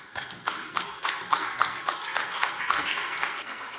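Applause after a speech: a modest number of people clapping, with the claps thinning out near the end.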